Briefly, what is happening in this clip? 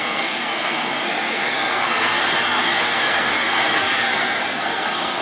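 Hair dryer blowing steadily, drying a freshly painted layer of paint.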